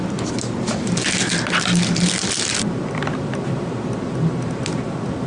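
A plastic piping bag of icing crinkling in gloved hands for about two seconds, then one faint click near the end.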